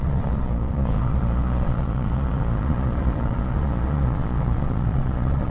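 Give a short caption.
Kenworth T880 semi truck's Cummins diesel engine running with a steady low drone at road speed, mixed with tire and road noise, heard inside the cab.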